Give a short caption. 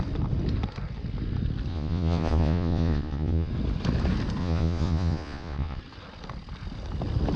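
Wind buffeting the rider's point-of-view camera microphone during a mountain bike descent, mixed with tyres rolling over a dirt trail and the bike rattling and knocking over bumps.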